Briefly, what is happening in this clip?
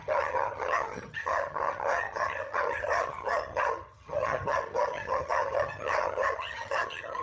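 Many shelter dogs barking and yelping at once in a continuous, overlapping chorus.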